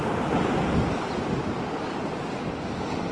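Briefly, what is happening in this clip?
Surf breaking and washing up a sandy beach.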